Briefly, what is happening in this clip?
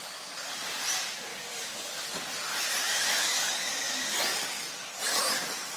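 1/8-scale electric RC off-road buggies racing on a dirt track.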